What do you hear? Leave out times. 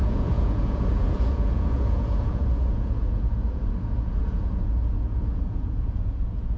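City street traffic: a steady low rumble of car and truck engines.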